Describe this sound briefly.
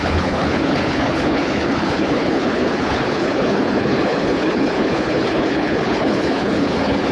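Freight train passing close by at speed: tank wagons and open wagons roll past with a steady, loud rumble and rattle of wheels on the rails.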